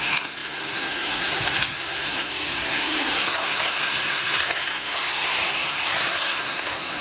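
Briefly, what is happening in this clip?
Cordless drill running with its bit inside a boiled goat skull, grinding out bone and tissue from the cavity, with a steady motor whine.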